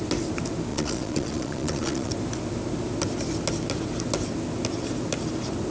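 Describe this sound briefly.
A stylus tapping and scratching on a tablet screen while handwriting an equation: a scatter of small sharp clicks.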